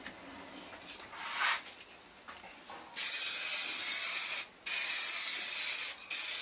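Aerosol can of Halfords grey enamel spray paint hissing in three bursts with short breaks between, starting about halfway through: a top coat being sprayed on. Before the spraying there are only a few light knocks.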